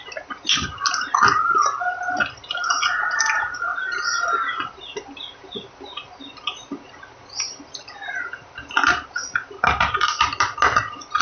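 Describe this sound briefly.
Close-up eating sounds: chewing with wet lip smacks and sharp crunchy clicks of bites, coming irregularly.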